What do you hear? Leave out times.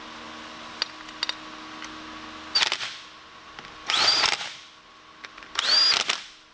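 Cordless drill/driver run in three short bursts, its motor whine rising and levelling each time, driving in the bolts of a rear differential cover. Before the bursts there is a steady low hum with a few light clicks.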